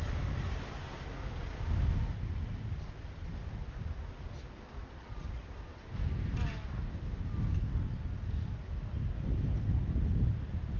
Friedrichspl., Mannheim, Deutschland - Kasimir Malewitsch walk, eight red rectangles
traffic, construction site noise Kunsthalle Mannheim
Mannheim, Germany, 31 July 2017